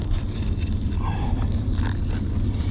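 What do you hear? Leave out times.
Scraping and crackling as gloved hands tear grass and roots out of a small dug hole in soil, over a steady low rumble.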